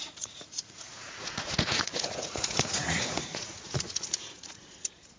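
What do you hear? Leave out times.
Clear plastic packaging of a new iPod Touch being handled and pried at to free the player.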